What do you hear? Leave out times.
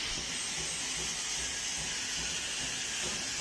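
Truck brake roller tester running, its electric gear motors driving the grit-coated rollers and roller chains.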